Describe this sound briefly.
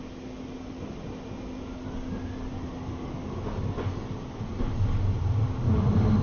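Inside a Siemens S200 light rail car in motion: steady running noise with a constant hum.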